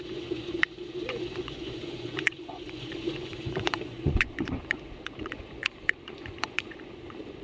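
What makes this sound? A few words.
trolling motor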